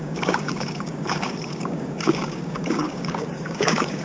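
Hooked pike thrashing in the water, a run of about five irregular splashes.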